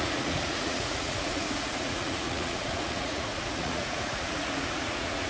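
Steady wash of breaking ocean surf, an even rushing noise with no distinct crashes.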